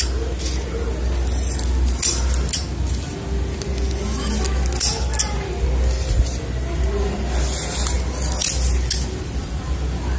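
Large rusty scissors snipping through a folded stack of thin plastic carry bags. There are about seven sharp snips, several in quick pairs, over a steady low hum.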